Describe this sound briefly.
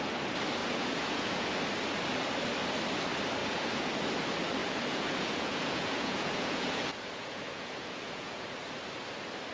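Mountain stream rushing over boulders in small cascades: a steady rush of water.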